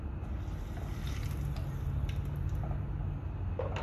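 Hot cooking oil in a deep frying pan, sizzling faintly with a few small crackles and pops, over a steady low hum; a sharper click comes near the end.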